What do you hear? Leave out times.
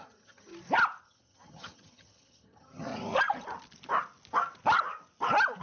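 Dog barking at a Hexbug toy.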